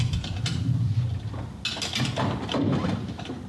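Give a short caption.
Small metal tools and engine parts being handled on a workbench.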